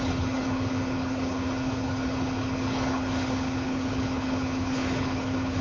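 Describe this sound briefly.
Steady electrical mains hum from a webcam audio feed: one strong low tone with fainter higher tones over a hiss.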